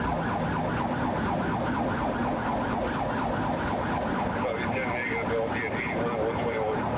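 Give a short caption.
Police car siren sounding continuously in a fast, rapidly repeating warble, heard from inside the pursuing squad car with engine and road noise beneath it.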